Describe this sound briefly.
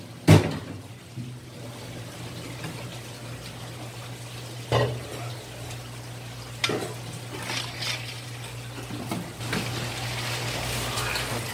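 Kitchen handling sounds: scattered sharp knocks and clatters of steel bowls and utensils.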